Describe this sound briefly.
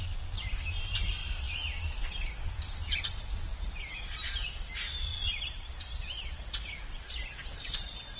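Songbirds chirping and singing.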